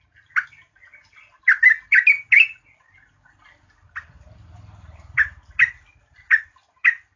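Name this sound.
bulbul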